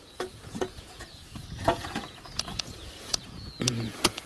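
Irregular sharp knocks of hand tools, a shovel and an iron bar, striking earth and stones around wooden piles, about seven in all, with a faint bird chirp.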